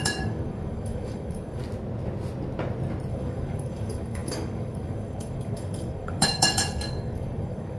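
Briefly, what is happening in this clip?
Light clinks of hard objects being handled on a work table.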